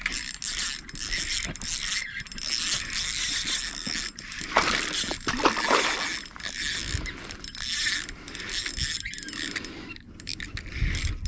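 Fishing reel winding in with a rapid mechanical ticking while a hooked bass is fought. A splash from the fish breaking the surface comes about four and a half to five and a half seconds in.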